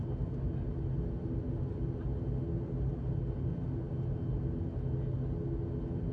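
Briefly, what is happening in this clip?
ATR 72-600's Pratt & Whitney PW127M turboprop engine and propeller running at taxi power, heard from inside the cabin. It is a steady low drone with several hum tones that swell and fade.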